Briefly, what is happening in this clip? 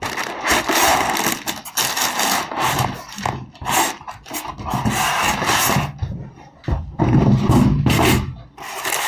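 Cardboard box and styrofoam packing scraping and rubbing in irregular bursts as a packed speaker set is slid out of its box.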